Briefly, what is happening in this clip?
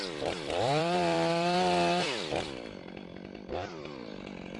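Gas chainsaw bucking a felled tree into firewood logs.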